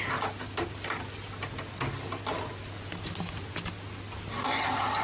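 Hornby Class 47 OO gauge model locomotive running slowly on track toward a set of points: scattered light clicks from the wheels on the rails and from handling, over a low steady hum. A louder rattly stretch comes about four and a half seconds in.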